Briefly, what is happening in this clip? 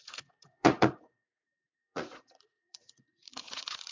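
A Panini Playbook football card box being opened, with a few sharp cracks and rips.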